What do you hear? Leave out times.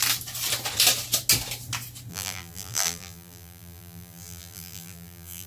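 A sealed plastic Happy Meal toy bag being torn open and crinkled by hand.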